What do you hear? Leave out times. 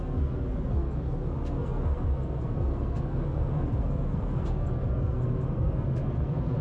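Steady rumble of an automatic tunnel car wash's machinery heard from inside the car's cabin, with occasional faint ticks.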